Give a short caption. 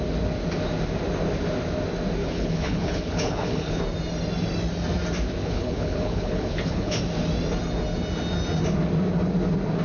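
Tram running along its track: a steady hum of wheels and motors, with sharp knocks over rail joints several times and short high squeals after some of them.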